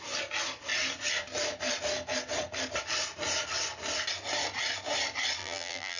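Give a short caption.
Hand file cutting the bevel of a steel knife blade held in a filing jig: quick, regular rasping strokes.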